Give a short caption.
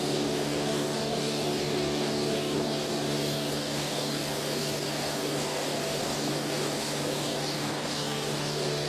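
Cabin noise of a Mooney 201 in cruise at about 55% power: its four-cylinder Lycoming engine and propeller drone steadily with a constant hum over a broad hiss.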